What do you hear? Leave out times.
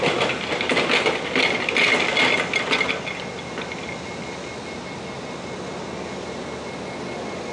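A new MTR train being towed slowly through a rail depot: steady noise.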